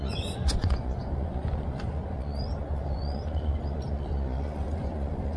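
Outdoor background ambience: a steady low rumble, a couple of sharp clicks about half a second in, and two short rising bird chirps about two and a half seconds in.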